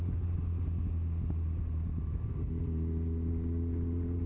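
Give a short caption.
Motorcycle engine running at a steady cruising speed, heard from the rider's seat while riding, under a constant low rumble.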